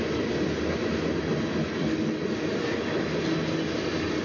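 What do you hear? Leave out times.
A long freight train's cars rolling past at speed: a steady rumble and clatter of steel wheels on the rails.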